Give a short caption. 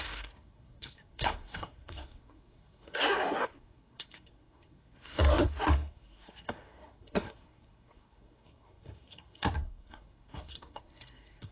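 Small sounds of things being handled inside a camper van.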